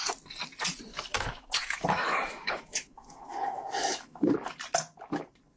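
Close-miked mouth sounds of eating spicy instant noodles: wet chewing, smacking and clicks, then swallowing gulps of water from a glass from about halfway through.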